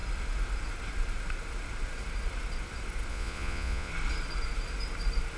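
Steady low rumble of a container crane's machinery heard inside the operator's cab while the crane runs between container moves, with a faint high whine joining about four seconds in.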